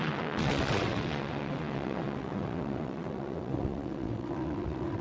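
A thunderclap: a sharp, loud crack about half a second in, then a long low rumble that lingers as the storm arrives.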